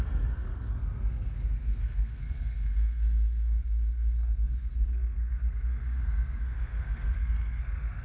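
Steady low rumble of a car driving slowly on pavement.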